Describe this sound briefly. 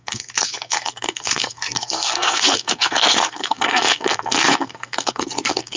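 A foil trading-card pack being torn open and crinkled by hand.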